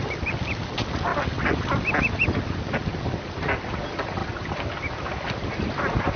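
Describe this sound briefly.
Waterbirds calling.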